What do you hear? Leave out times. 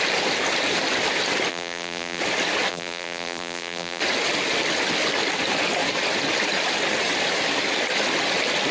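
Steady rushing of flowing water, an unbroken stream-like wash with no rhythm or distinct splashes.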